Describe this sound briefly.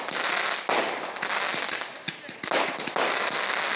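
Category 2/3 consumer fireworks firing in a rapid barrage.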